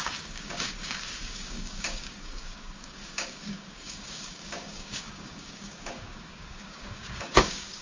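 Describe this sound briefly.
Dry hay crackling and rustling as a bale is cut and pulled apart by hand.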